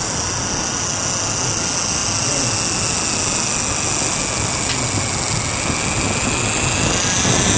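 Steady high-pitched insect drone, with the thin whine of the RC boat's small solar-powered electric motor rising and getting louder near the end as the boat comes close.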